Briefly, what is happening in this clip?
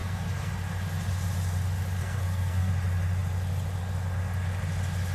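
Kubota DC70 Plus rice combine harvester's diesel engine running steadily under load while it cuts rice, a low, even hum with faint higher machinery whine on top.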